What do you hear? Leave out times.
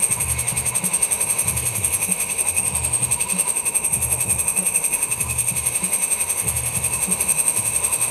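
Vertical milling machine running a cut: a steady mechanical whine with a fast, even pulse over a low rumble.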